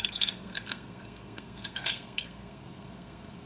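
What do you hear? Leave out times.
Oranges being squeezed in a hand-held metal citrus press over a glass blender jar.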